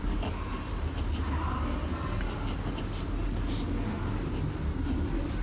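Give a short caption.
Pen scratching faintly on paper as cursive words are handwritten, in short strokes with light ticks of the nib, over a low steady hum.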